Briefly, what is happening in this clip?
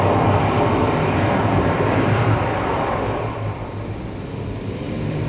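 Live electroacoustic improvisation of field recordings and processed radio.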